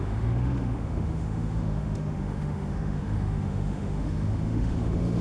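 A steady low engine hum, with wind rumbling on the microphone.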